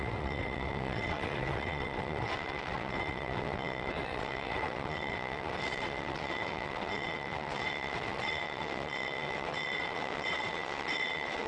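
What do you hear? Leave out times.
NYC subway work train of open wooden-sided cars running past close by: steady loud rumble of wheels on rail with rail-joint clacks and a steady high whine for most of its passage.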